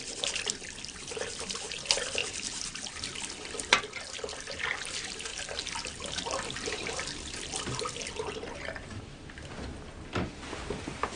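Tap water running into a washbasin while hands are washed under it, splashing and dripping. The running water thins out about eight and a half seconds in, and a couple of sharp knocks follow near the end.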